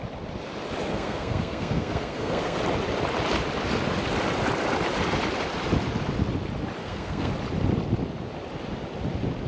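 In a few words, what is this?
ocean surf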